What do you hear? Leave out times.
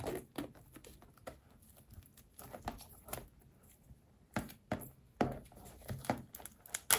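Clear plastic shrink-wrap being torn and peeled off a cardboard oil pastel box, crinkling.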